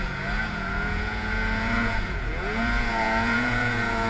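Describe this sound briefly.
Ski-Doo Summit snowmobile engine revving up and down as the sled ploughs through deep snow.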